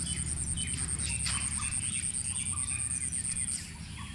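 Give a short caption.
Pond water sloshing and dripping as a cast net is hauled in by hand, with birds calling now and then.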